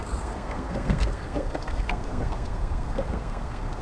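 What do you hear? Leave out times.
Small waves lapping and slapping against the hull of a drifting fishing boat, in irregular short splashes and knocks over a steady low rumble of wind on the microphone.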